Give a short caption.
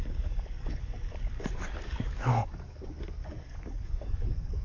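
Wind rumbling on the microphone over water lapping against a boat hull, with small scattered ticks.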